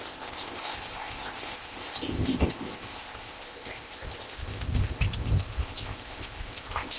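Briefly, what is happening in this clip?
Torrential rain pouring steadily.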